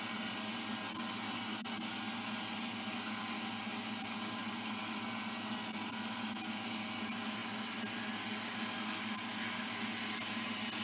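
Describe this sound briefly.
Drill press motor running steadily while its bit drills into a thin wooden disc.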